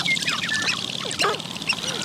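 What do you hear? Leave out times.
Sharp-tailed grouse displaying on a lek: many birds calling over one another in a continuous chorus of short calls that fall or arch in pitch, over a steady high buzz.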